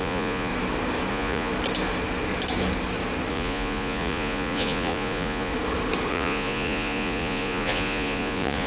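Computer mouse clicking about six times at irregular intervals, over a steady low hum.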